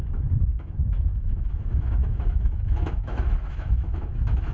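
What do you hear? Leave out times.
Rocks and dirt sliding off a dump truck's raised bed and clattering onto a pile, over the low sound of a heavy diesel engine running, with wind buffeting the microphone.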